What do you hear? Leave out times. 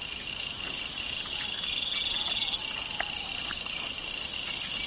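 Night insects chirping in a regular, repeating high-pitched pattern.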